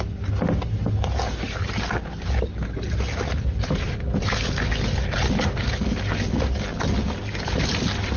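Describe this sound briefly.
Flat wooden stick stirring and mashing thick wet soap paste in a plastic basin: irregular squelches and scrapes with short knocks of the stick against the basin, over a steady low rumble.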